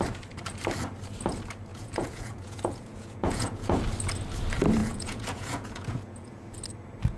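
Footsteps of heeled ankle boots clicking on a tiled floor, a sharp click about every half second to three-quarters of a second, over a low steady hum. The steps stop about four and a half seconds in, and a couple of fainter knocks follow near the end.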